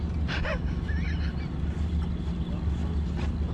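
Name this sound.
boat engine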